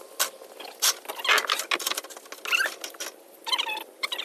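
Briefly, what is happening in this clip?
Scattered scratchy scuffs, taps and rustles from someone climbing a metal rolling scaffold.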